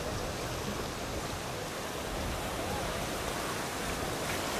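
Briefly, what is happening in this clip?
Steady wind blowing across the microphone over choppy sea water lapping.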